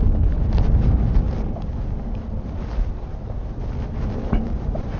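Wind buffeting the microphone over a low rumble of an electric unicycle rolling along a dirt trail, with a few faint ticks.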